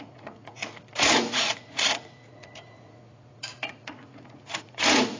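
Socket tool on an extension working the U-joint bolts loose: two short, loud bursts of tool noise, about a second in and again near the end, with small metallic clicks between.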